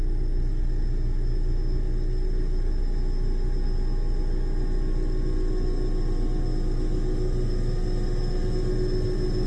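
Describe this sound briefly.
Heavy engine running steadily, the sound of a working crane: a constant low rumble with a thin high whine above it.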